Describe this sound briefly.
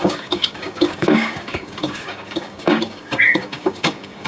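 Hands kneading soft yeast dough in a bowl: irregular soft slaps and knocks of the dough pressed and turned against the bowl, with a few louder thuds.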